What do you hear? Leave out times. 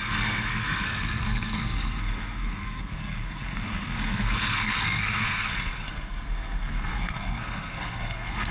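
Wind rushing over the camera's microphone in paraglider flight, a low rumble with a hiss that swells and fades in gusts.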